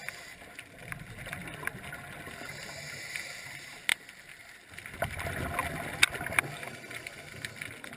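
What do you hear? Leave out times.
Scuba diver breathing underwater through a regulator, heard through the camera housing.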